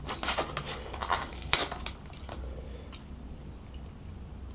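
Paper wrapping crinkling and rustling as it is unfolded and rolled by hand: a run of crackles over the first two seconds, the loudest just before the two-second mark, then only a few faint ticks.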